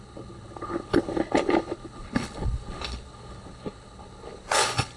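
Handling noise: scattered soft clicks and rustles as a clip-on microphone and camera are set up, then one loud sharp smack near the end.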